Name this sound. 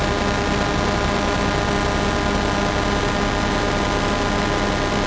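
electrical hum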